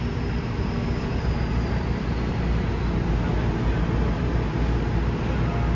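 A small boat's engine running steadily underway: a continuous low drone with an even hiss over it.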